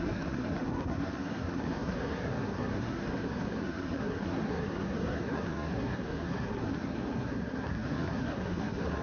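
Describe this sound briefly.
Motorcycle engine running steadily while riding.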